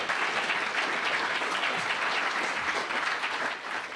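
Audience applauding: a steady clatter of many hands clapping, fading out near the end.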